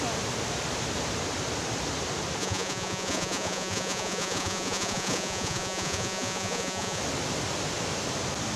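Steady rush of a waterfall and rapids in flood, heavy muddy water pouring over rocks.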